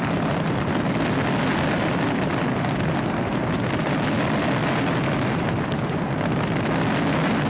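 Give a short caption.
A dense, continuous barrage of fireworks, the many bursts merging into one unbroken rumble.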